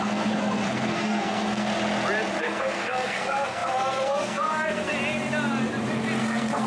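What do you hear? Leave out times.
Dirt-track race car engines running as the cars circle the oval, with people's voices over them.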